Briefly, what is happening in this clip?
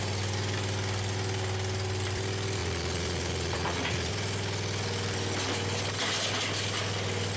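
Engine of a homemade scaled tracked tank running steadily and loudly as the tank is backed off its trailer.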